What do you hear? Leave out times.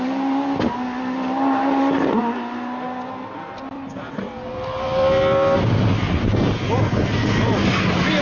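Rally car engines revving hard through a tight bend, two cars one after the other. Each is heard with its engine pitch climbing and dropping as it brakes, shifts and accelerates away. Between the two passes there are a couple of sharp cracks.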